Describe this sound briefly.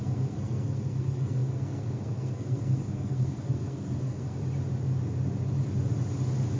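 Car engine and road noise heard from inside the cabin while driving slowly: a steady low drone with no sudden sounds.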